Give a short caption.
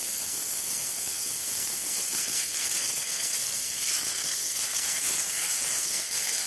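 High-pressure air hissing out of a small filled air cylinder as the bleed screw on its fill fitting is opened.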